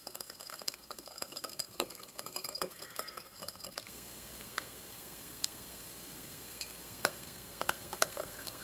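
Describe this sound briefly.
Small metal wire whisk stirring sugar water in a glass bowl.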